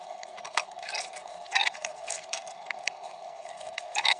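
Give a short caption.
Handheld hair dryer blowing hot air to set super glue on wooden parts.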